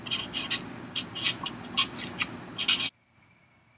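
Pen or marker scribbling on paper in quick, irregular scratchy strokes, stopping abruptly about three seconds in.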